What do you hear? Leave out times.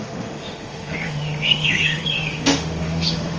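Small birds chirping in short repeated calls.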